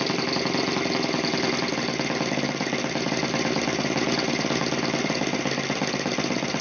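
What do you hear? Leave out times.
Rebuilt Yamada FZ 53 supercharged four-stroke RC model engine running on a test bench and turning its propeller, on its first run after the rebuild and not yet adjusted.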